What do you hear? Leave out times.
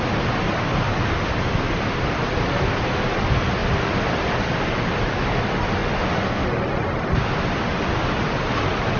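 Stirling Falls, a tall waterfall, crashing into the fjord: a steady rushing noise of falling water and spray.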